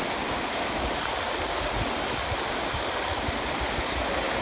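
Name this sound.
rushing water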